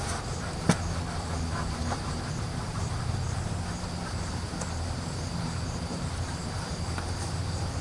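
Insects chirping steadily over a low hum, with a sharp click about half a second in.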